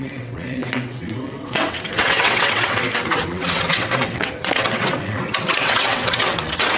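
Plastic and metal parts of a junked TV set cracking, snapping and clattering as it is wrenched apart by hand, a busy run of small sharp clicks and rattles.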